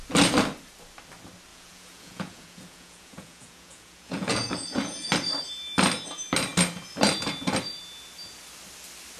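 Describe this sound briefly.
Hollow thunks and knocks of a plastic cart bed and its steel frame parts being handled during assembly.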